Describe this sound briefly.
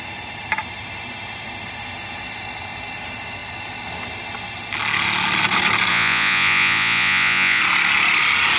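Belt-driven wood rounding machine running with a steady whine.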